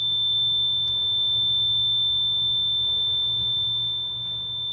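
Honeywell all-in-one alarm control panel's built-in sounder giving a steady, unbroken high-pitched alarm tone: a police keypad panic alarm in progress.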